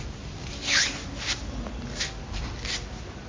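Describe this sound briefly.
Hands rubbing and pulling through hair during a head massage.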